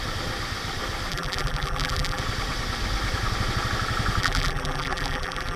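Single-cylinder motorcycle engine running steadily at low speed as the bike rolls along a rough dirt track.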